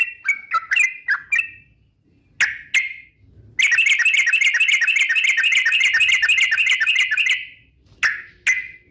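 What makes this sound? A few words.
bulbul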